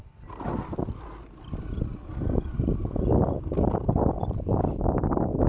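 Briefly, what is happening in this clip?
Arrma Kraton 8S 1/5-scale RC monster truck driving over loose gravel, heard through a camera mounted on its body. Its tyres and the stones make a dense crunching, rattling rumble.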